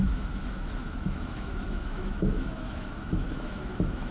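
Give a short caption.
Marker pen writing on a whiteboard: a string of short, irregular taps with light high squeaks as the letters are drawn, over a steady low hum.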